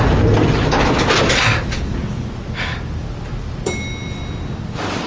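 Lift travelling with a low rumble, then a single ringing arrival chime about three and a half seconds in, and the lift doors sliding.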